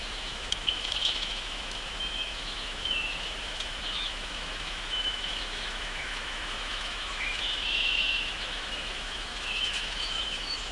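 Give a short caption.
Birds chirping and whistling, with many short high notes scattered throughout, over a steady background hiss and a faint low hum.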